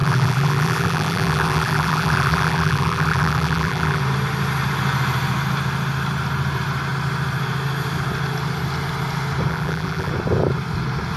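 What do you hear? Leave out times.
Valtra T174's 7.4-litre six-cylinder diesel engine running steadily under load while pulling a five-furrow reversible plough, growing gradually fainter.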